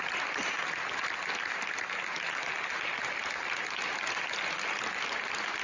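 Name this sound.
applause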